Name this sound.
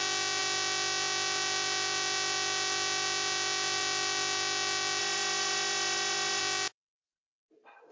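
buzzer tone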